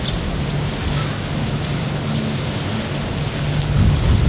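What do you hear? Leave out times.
Outdoor woodland ambience.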